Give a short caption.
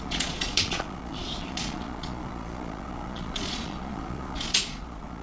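A dried persimmon seed clicking and skittering on a wooden floor as a cat bats at it with its paws: scattered sharp taps, some in quick runs.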